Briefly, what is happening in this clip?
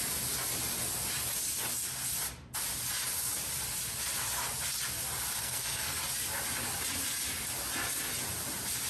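Compressed-air blow gun hissing as it blows dust off a primed truck cab's interior, the stream swelling and dipping as the trigger is worked.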